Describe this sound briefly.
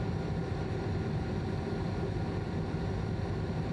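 Diesel locomotive engine running steadily, heard from inside the cab as the train moves slowly along the track.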